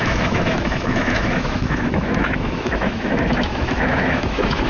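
Mountain bike rattling and clattering down rough rock: chain slap, tyre and frame knocks and clicks, growing louder toward the end.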